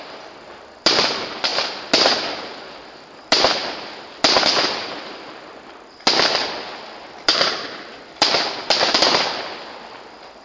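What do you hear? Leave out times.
Aerial fireworks display.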